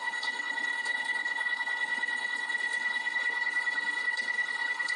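A 570 oz-in stepper motor driving the sawmill head down through a 40:1 gearbox and chain, making a steady high-pitched whine with a few light ticks. The setworks is homing the head to its bottom stop at 1 inch, and the head moves slowly.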